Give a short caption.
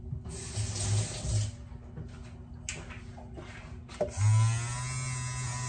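A few brief handling noises.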